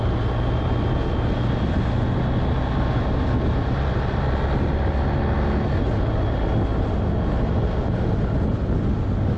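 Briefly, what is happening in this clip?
Motorcycle engine running at a steady cruising speed, heard from on board with wind and tyre noise.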